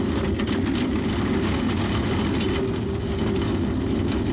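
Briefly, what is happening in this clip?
Steady, continuous engine and road noise of a vehicle on the move, heard from inside, with the sound weighted to the low end and no marked changes.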